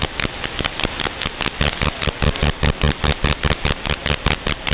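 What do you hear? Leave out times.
Steady static hiss from an analog FPV video link's audio channel.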